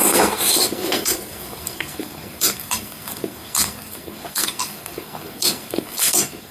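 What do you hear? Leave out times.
Close-miked eating sounds: wet mouth smacks and chewing from fingers being licked clean and food eaten by hand, heard as sharp clicks at irregular intervals.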